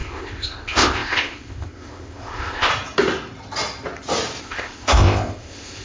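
A hollow plastic stool knocking and scraping on a wooden floor as it is tipped over and climbed on: a series of separate clatters, the loudest a heavy thump a little past four and a half seconds in.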